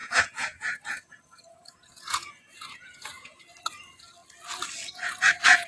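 Puppies crunching and chewing dry biscuits: a quick run of crunches about five a second, a stretch of only scattered bites, then fast crunching again near the end.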